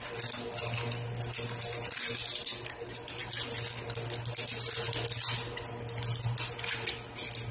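Aluminium foil being unwrapped and crumpled by hand, crinkling in many short, irregular crackles.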